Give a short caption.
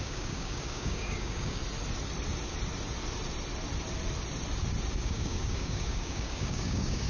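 Steady rushing outdoor noise with a rough, buffeting rumble: wind on the phone's microphone over road traffic and a cascading fountain below.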